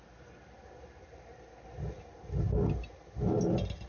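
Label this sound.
human murmur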